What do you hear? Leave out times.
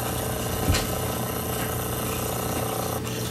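Raccoon eating dry cat food from a bowl: faint crunching and small clicks of kibble and bowl.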